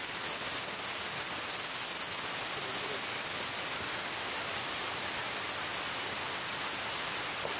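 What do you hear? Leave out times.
Steady high-pitched buzzing chorus of rainforest insects.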